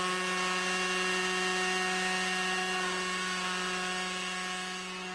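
Small model-aircraft engine running at a steady high pitch, driving its propeller in a half-round Custer channel wing test model.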